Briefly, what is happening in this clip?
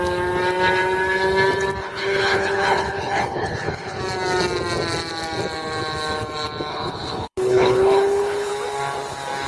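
Radio-controlled model aeroplane flying overhead, its motor running with a steady buzzing note that slowly rises and falls in pitch as it manoeuvres and passes.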